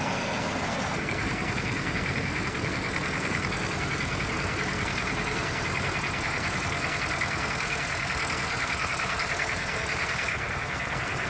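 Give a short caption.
Old diesel tractor engines running steadily as the tractors drive slowly past one after another, first a Fendt Dieselross. The sound changes abruptly a few times as one tractor gives way to the next.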